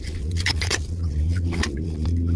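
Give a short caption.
Kitchen knife cutting through alligator hide: irregular crunching and sharp clicks as the blade works along the belly scales.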